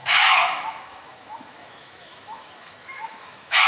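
Two harsh, rasping animal calls about three and a half seconds apart, each lasting about half a second. Between them, faint short chirps come roughly once a second.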